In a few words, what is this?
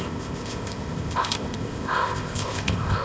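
knife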